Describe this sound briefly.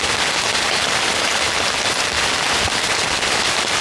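Heavy rain falling steadily.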